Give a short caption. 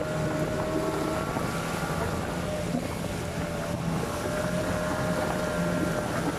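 Longboat's outboard motor running.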